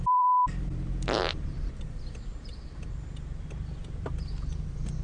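Low, steady engine and road drone inside a car's cabin, interrupted near the start by a short one-pitch censor bleep and, about a second in, by a brief burst of noise. Just before the end a short whoosh, then the sound cuts out.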